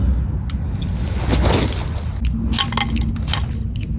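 A brand-new ferro rod, not yet broken in, scraped with its striker to throw sparks onto a cotton-disc fire starter: one longer rasping scrape before the middle, then a quick run of short scrapes and clicks in the second half, with light clinking of the rod and striker.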